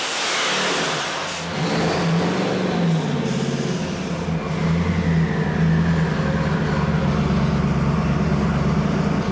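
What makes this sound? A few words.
car engine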